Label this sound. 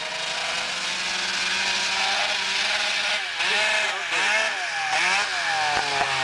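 snowmobile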